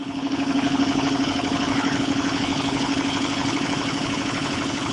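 Motorboat engine running steadily with a fast, even chugging pulse, heard from aboard the boat. It fades in over the first second.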